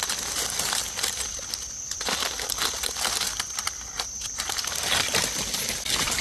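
Dry fallen leaves crackling and rustling in irregular small snaps as hands dig through leaf litter and handle freshly cut mushrooms.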